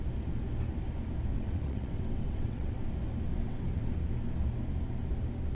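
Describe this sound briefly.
Electric freight locomotive running, heard from inside its driver's cab: a steady low rumble of the running gear on the rails.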